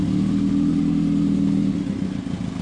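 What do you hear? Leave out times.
Kawasaki Zephyr 1100's air-cooled, double-overhead-cam inline-four idling steadily through a MID-KNIGHT aftermarket exhaust.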